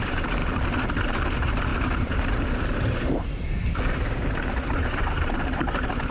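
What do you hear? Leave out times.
Mountain bike descending a dirt trail at speed, filmed on an action camera: heavy wind buffeting on the microphone over the rattle and rush of tyres on dirt.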